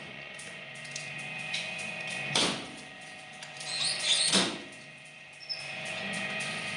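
Twin-shaft shredder running with a steady motor hum while its cutters crush glass marbles: three sharp, ringing cracks, the last two the loudest, among smaller clicks of glass.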